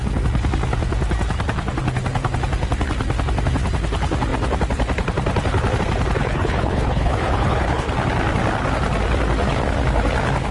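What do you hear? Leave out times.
Multirotor camera drone hovering, its propellers giving a steady, rapidly pulsing buzz that does not change.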